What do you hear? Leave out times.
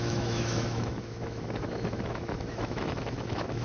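Small boat's engine running at a steady hum, with wind rushing on the microphone and water noise.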